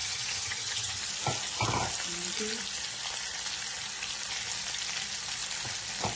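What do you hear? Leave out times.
Sliced red onions sizzling in hot oil in a pan, just added. The frying hiss eases off gradually.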